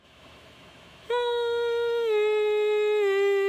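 A woman humming a slow descending phrase of about four held notes into a microphone, starting about a second in, the last notes with a slight vibrato.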